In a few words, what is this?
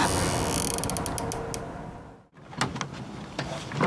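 footsteps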